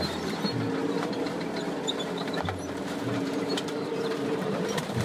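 A full-size tank's engine running with a steady drone and its tracks clattering as it climbs onto and crushes a minivan, with scattered sharp cracks and crunches.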